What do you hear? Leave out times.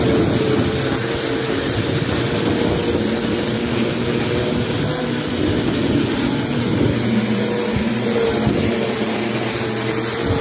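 Electric rotary sander running steadily, its spinning sanding disc grinding against fibreglass, with a continuous motor whine whose pitch drifts slightly as the load changes.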